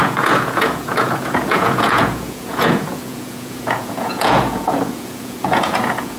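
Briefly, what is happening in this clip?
Irregular plastic clicks, scrapes and knocks of a laser printer toner cartridge being handled and slid in and out of an HP laser printer's cartridge bay.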